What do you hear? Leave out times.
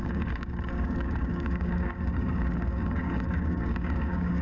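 Unpowered soapbox derby car coasting on asphalt: wind buffeting the onboard camera's microphone over the rumble of the wheels on the road, a steady loud low rumble with a faint hum that drifts in pitch.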